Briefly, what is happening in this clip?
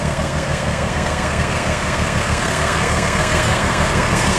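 D13E diesel-electric locomotive running with a steady low engine hum, growing gradually louder as it pulls the train closer.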